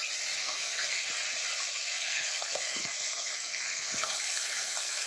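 Marinated fish pieces sizzling steadily in hot mustard oil in a kadai, with a few short pops.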